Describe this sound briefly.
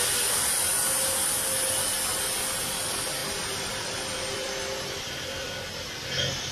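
K9 crystal ball pressed against a spinning wet grinding wheel, giving a steady hissing grind of stone on glass.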